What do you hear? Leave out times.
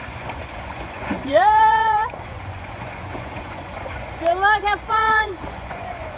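A few short shouted calls and whoops, about five, each rising and falling in pitch, over a steady wash of water noise as paddleboards are paddled through the water.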